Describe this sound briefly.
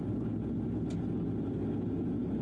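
Bombardier Q400's Pratt & Whitney PW150A turboprop engines and propellers heard from inside the cabin during the landing roll-out and taxi, a loud steady drone.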